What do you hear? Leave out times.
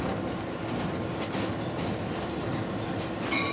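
Steady rumble of an EMD GP38 diesel locomotive and its wheels on the rails, heard from inside the cab.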